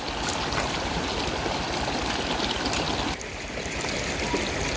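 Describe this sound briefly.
Steady rush of a stream flowing over rocks. Its level jumps suddenly a few times.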